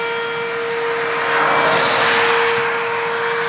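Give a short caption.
Outdoor tornado warning siren sounding a steady tone.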